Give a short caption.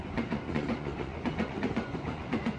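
Freight train of empty flat container wagons rolling past close by, hauled by a diesel locomotive, with a steady run of wheel clicks over the rail joints.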